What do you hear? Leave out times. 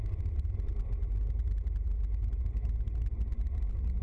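Small van driving at a steady speed on a wet road, heard from inside the cab: a steady low drone of engine and road noise.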